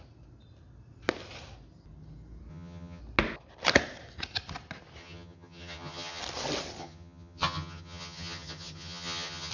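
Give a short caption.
Product packaging being handled and opened: a series of sharp knocks and clicks with bouts of tearing and crinkling.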